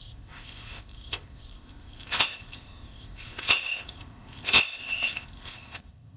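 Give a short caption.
Insects trilling steadily in a fast, even pulse over a low rumble.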